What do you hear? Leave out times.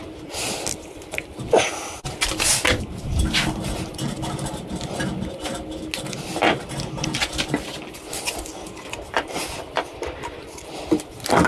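Small metal tools and parts being handled on a wooden workbench: scattered light clicks and taps, with a handful of sharper clicks.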